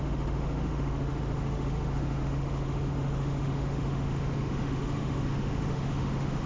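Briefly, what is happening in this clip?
Helicopter in flight, its engine and rotors droning steadily: a deep, unbroken hum with fainter steady high tones above it.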